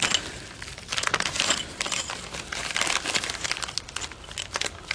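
Plastic bag crinkling and rustling in irregular crackles as it is handled.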